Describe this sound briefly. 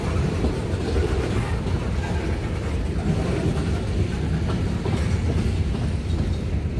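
Norfolk Southern mixed freight train's tank cars and covered hoppers rolling past, their steel wheels on the rails making a steady low rumble.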